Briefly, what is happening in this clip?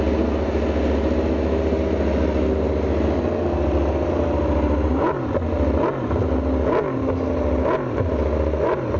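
Suzuki GSX-RR MotoGP inline-four engines running on stands.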